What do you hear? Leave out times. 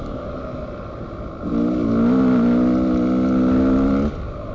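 Dual-sport motorcycle engine heard from the bike while riding a dirt trail.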